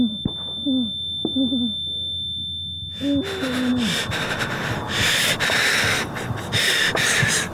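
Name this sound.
gasping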